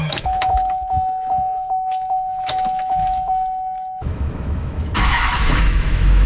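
Keys jangling in the ignition with a steady warning chime in the cab of a Duramax diesel pickup. About four seconds in the starter cranks, and a second later the 6.6-litre V8 turbodiesel catches and runs loud and steady, the chime sounding again near the end.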